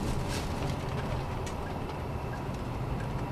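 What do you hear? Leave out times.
Highway coach's engine and tyre drone heard from inside the passenger cabin while driving, a steady low rumble with a few sharp clicks and rattles from the cabin fittings.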